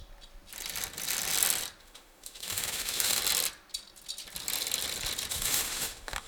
Sound effects > Objects / House appliances
Opening Window
Opening a window in house
Hand, Moving, Window